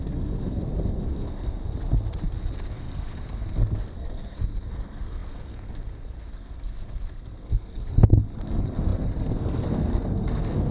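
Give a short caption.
Low rumbling noise of wind buffeting the microphone.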